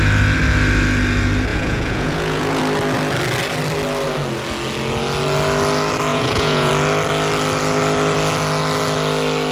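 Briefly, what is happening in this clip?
Burnouts: engines revved hard and held at high rpm while the tyres spin and squeal.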